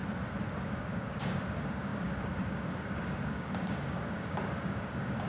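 A handful of sharp computer mouse clicks, two of them close together, over a steady low background hum.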